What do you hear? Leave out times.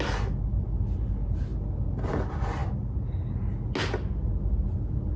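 Makruk (Thai chess) pieces moved by hand on the board: a few light taps and rubs.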